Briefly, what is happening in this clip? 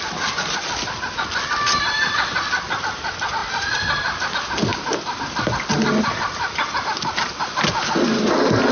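Soft, continuous clucking chatter, typical of hens in the background.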